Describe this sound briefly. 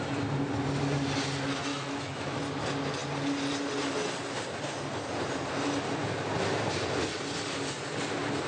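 Freight train of double-stack container cars rolling past close by, a steady loud rumble and clatter of steel wheels on the rails with a low steady hum underneath.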